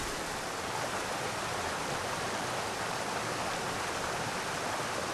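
Small mountain creek cascading over rocks and a little waterfall pouring into a pool: a steady, unbroken rush of water.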